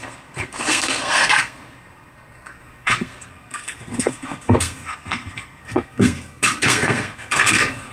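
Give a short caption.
A glass cutter scoring a sheet of picture-frame glass.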